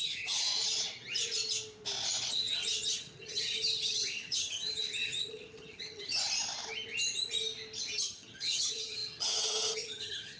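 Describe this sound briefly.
Black-capped lory chick calling over and over with harsh, raspy, high-pitched squawks: the begging calls of an unweaned parrot chick.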